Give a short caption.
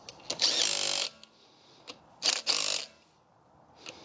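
Cordless impact wrench run in four short bursts, spinning wheel bolts into an alloy wheel. Later, a torque wrench clicks repeatedly as the wheel bolts are tightened to their set torque.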